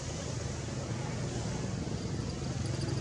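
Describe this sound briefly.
Steady outdoor background noise.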